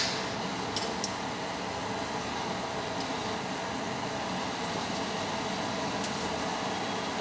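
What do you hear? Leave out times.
Gas stove burner flame rushing steadily under a roti, with a few sharp clicks of metal tongs against the burner grate.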